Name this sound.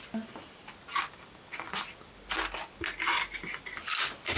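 electric motor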